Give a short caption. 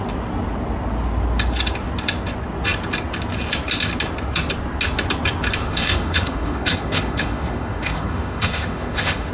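A nut being spun by hand onto the threaded axle end of a steel trolley-jack wheel: a run of faint, irregular light metal clicks and ticks.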